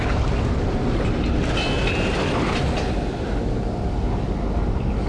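Wind buffeting the microphone over the wash of sea waves on the shore, a steady rumbling noise, with a couple of light clicks near the middle.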